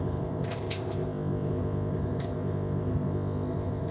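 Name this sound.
air compressor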